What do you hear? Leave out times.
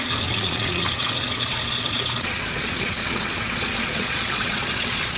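Water running steadily into concrete soaking tanks full of bark-fibre strips for papermaking.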